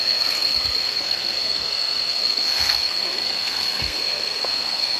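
Insects in the field giving a steady, shrill single-pitched drone, with a few faint rustles and small knocks from someone working the ground.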